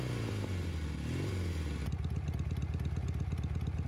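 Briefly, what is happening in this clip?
Norton 650SS parallel-twin engine running on its stand through cigar-shaped Manxman-pattern silencers, the throttle blipped over and over in quick rises and falls.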